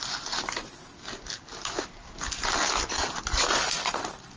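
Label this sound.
paper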